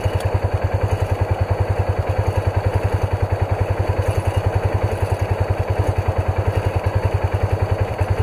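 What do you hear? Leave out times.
Polaris side-by-side's engine idling: a steady low running sound with an even, rapid pulse.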